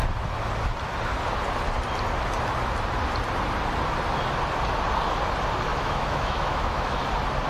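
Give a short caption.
Steady outdoor background noise: an even low rumble with hiss.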